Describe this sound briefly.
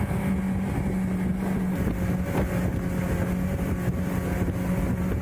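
Mercury outboard motor driving a jet unit, accelerating hard.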